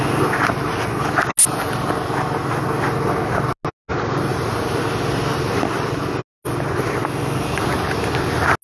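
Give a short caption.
Steady low rumble of background noise with a few sharp clicks, cut by several brief dropouts where the sound stops completely for a moment.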